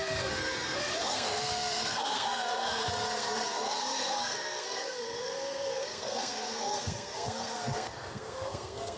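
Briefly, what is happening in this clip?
A 1/10-scale RC truck's motor whines as it churns through mud, its pitch rising and falling with the throttle.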